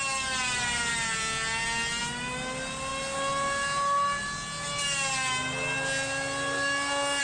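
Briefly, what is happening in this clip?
Electric hand planer shaving a wooden board: the motor whines steadily, its pitch sagging each time the blades bite into the wood and climbing again between passes.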